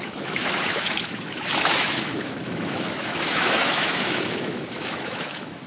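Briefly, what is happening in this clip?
River waves splashing and wind blowing.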